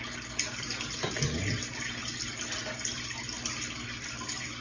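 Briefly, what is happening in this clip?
Aquarium filter running, a steady trickle of falling water with a faint low hum underneath.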